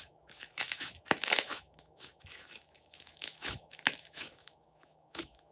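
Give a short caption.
Yellow-green glossy slime with mixed-in bits being kneaded, stretched and pressed by hand, giving irregular sticky crackles and pops.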